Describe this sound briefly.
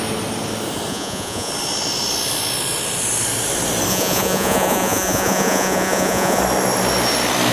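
Small propeller plane's engine running steadily.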